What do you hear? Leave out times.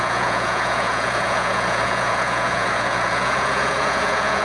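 Four-cylinder diesel engine of a Shibaura V52F tractor running steadily while it pulls a rotary tiller through flooded paddy mud, the tiller's churning adding a dense rushing noise.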